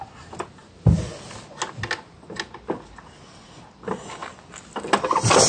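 Light clicks and knocks of a small plastic toy fridge door being opened and toy kitchen pieces handled, then a louder rustling shuffle near the end.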